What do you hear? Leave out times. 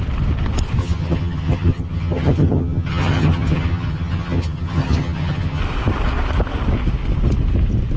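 Wind buffeting the microphone of a mountain bike riding down a loose, rocky trail, with irregular knocks and clatter of tyres and bike over rocks.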